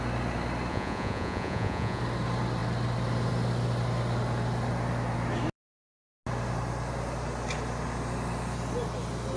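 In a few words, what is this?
engine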